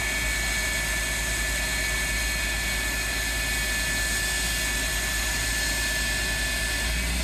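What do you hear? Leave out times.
Lockheed CF-104D Starfighter's J79 turbojet running on the ground at a steady setting, a loud steady roar with a high whine.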